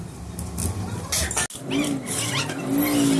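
A motor vehicle engine running and revving, its pitch rising and falling several times in the second half, with a few sharp metallic clicks before that.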